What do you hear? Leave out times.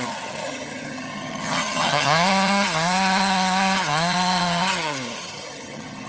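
Small two-stroke chainsaw, a New West 628, cutting sengon logs.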